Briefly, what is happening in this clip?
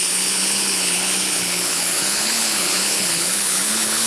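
Turbocharged diesel pro stock pulling tractor at full throttle dragging a weight-transfer sled, its turbo whistling high above the engine.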